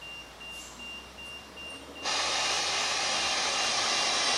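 Handheld EMF meter beeping in rapid, evenly spaced high beeps. About two seconds in, a sudden loud, steady rushing noise cuts in and drowns the beeps out.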